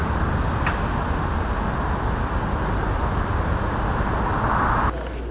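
Steady urban traffic noise, a low road rumble with hiss, with one sharp click about half a second in. It swells briefly, then cuts off suddenly about four and a half seconds in to a much quieter indoor room tone.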